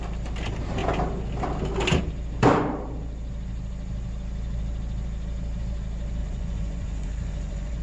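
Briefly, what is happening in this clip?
Vehicle engine idling steadily, with scattered knocks and clanks as scrap is handled and loaded.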